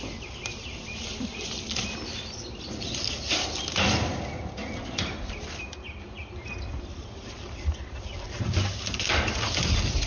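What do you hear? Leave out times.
Outdoor background of small birds chirping, with scattered knocks and rustles from handling close to the microphone.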